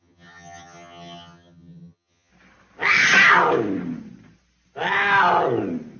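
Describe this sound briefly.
Leopard calling.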